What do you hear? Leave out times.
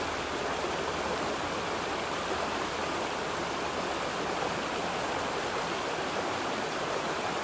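Running water rushing steadily and evenly.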